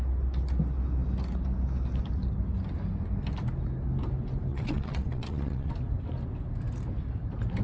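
A steady low mechanical hum with scattered light clicks and creaks.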